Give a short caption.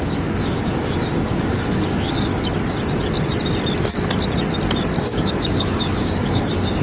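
Outdoor ambience of many small birds chirping rapidly and continuously over a steady low rumble, broken by two momentary silent gaps.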